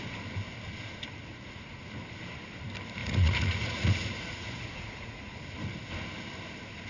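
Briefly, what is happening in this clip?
Water rushing along the hulls of a Wharram Tiki 38 catamaran under sail in a choppy sea, with wind on the microphone.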